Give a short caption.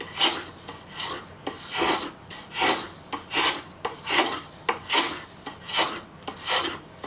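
A metal spokeshave cutting shavings off the edge of a wooden board, rounding it over stroke after stroke.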